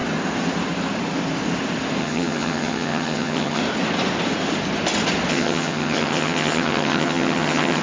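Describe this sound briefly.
EWS Class 56 diesel-electric locomotive, with its Ruston-Paxman V16 engine, hauling a train of engineering wagons past at low speed.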